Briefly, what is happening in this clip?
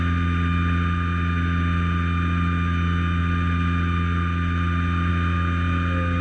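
Small propeller plane's engine and propeller droning steadily in flight, heard from a camera mounted on the aircraft.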